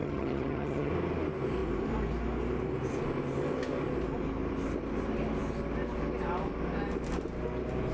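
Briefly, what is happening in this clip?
Inside a Transbus Trident double-decker bus on the move: the diesel engine and driveline run steadily, with a whine that rises and falls in pitch as the bus speeds up and slows.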